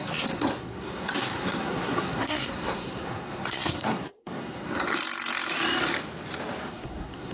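Ratchet wrench with a Torx 50 bit clicking in short bursts as it turns out a very tight seat belt anchor bolt. The sound drops out briefly about halfway, then a longer run of ratchet clicking follows.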